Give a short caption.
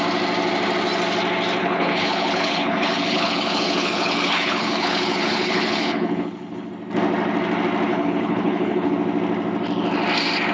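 Steady engine drone holding one pitch.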